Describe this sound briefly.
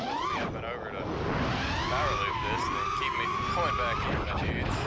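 FPV freestyle quadcopter's brushless motors and propellers whining, the pitch swooping up and down over and over as the throttle is worked, with a low rumble of wind underneath.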